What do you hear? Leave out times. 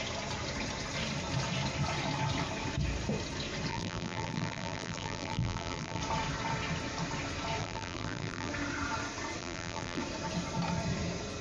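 Toilet flushing and the tank refilling through a newly fitted fill valve: a steady rush of running water.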